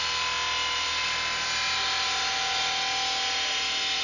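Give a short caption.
The spindle of an OMAG Mill5 five-axis CNC machine is running a milling tool through marble, roughing out vases. It makes a loud, steady cutting noise with several tones that waver up and down.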